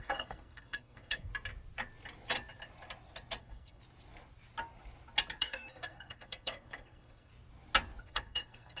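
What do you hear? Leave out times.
Metal ticking and clinking from a wrench working a tight castle nut loose on a lower ball joint stud.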